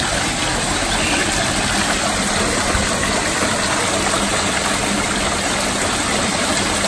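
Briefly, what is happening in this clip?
Water pouring down the tiers of an artificial rock waterfall and splashing into its pond: a steady splashing rush.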